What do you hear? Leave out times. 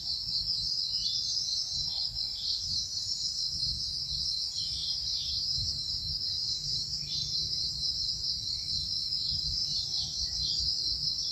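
Steady, high-pitched insect chorus that runs on without a break.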